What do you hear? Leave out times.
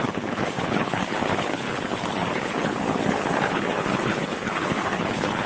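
Ultrasonic cleaner running with a detergent solution for aluminium.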